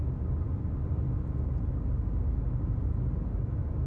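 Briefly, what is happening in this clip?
Steady low rumble of a car driving along, road and engine noise heard from inside the cabin.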